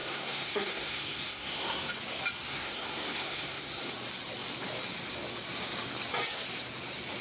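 Filet mignon steaks sizzling steadily on a hot flat-top griddle, with a few short scrapes and clicks of a metal spatula on the griddle surface as the fillets are lifted off.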